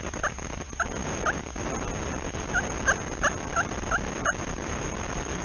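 Turkey yelps: a run of four short notes, a pause, then a run of six, about two to three notes a second.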